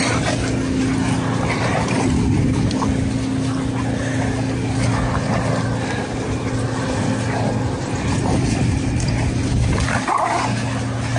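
Several dogs playing together, with scuffling and dog play noises over a steady low hum, and a brief louder sound about nine and a half seconds in.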